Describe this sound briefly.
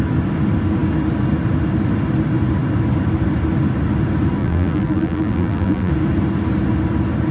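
Steady cabin noise inside a Boeing 787-9 airliner: an even low rumble with a faint steady whine above it, unchanging throughout.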